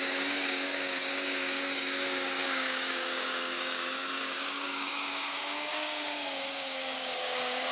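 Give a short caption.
Case IH 7250 pulling tractor's diesel engine running flat out, pulling the weight sled.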